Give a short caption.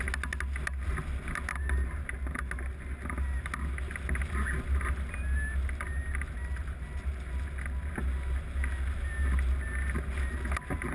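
Airflow rushing and buffeting over the microphone of a camera mounted on a hang glider in flight: a steady low rumble with frequent crackling gusts.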